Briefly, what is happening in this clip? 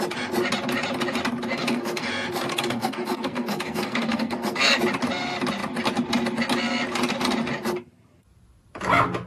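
Cricut Maker cutting machine cutting permanent vinyl with its fine-point blade: the motors whir and whine with a fast ticking as the carriage and mat move. It runs in three stretches with short pauses.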